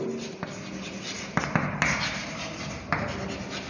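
Chalk writing on a blackboard: scratchy strokes with a few sharp taps of the chalk against the board.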